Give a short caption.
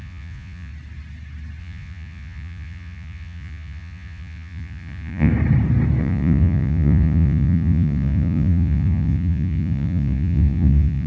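Steady rain under a faint low rumble.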